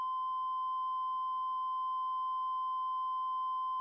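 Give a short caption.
Steady 1 kHz reference tone, one continuous unchanging pitch at an even level: the audio line-up tone recorded with colour bars at the head of a broadcast video tape, used for setting audio levels.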